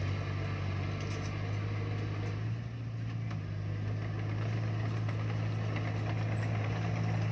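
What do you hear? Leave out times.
Diesel engine of heavy earthmoving machinery running steadily, with a constant low hum.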